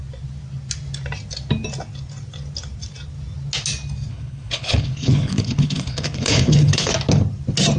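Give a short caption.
Perforated sheet-metal cover being pried off a small metal coil housing with pliers.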